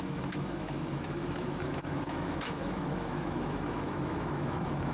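Honda Freed+ Hybrid under way, heard from inside the cabin: a steady low hum of running and road noise that builds slowly. Over it come a series of sharp clicks during the first three seconds and another near the end.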